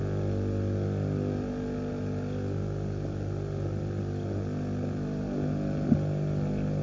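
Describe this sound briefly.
A vehicle's engine running steadily while driving along a road, its pitch shifting slightly now and then.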